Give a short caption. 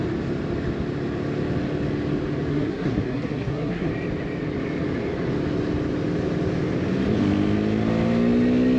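Husqvarna Svartpilen 401's single-cylinder engine under way, with its note rising and falling with throttle and gear changes over steady wind rush.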